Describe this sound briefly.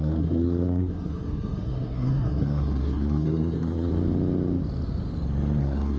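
Semi-truck diesel engine pulling away and accelerating through the gears.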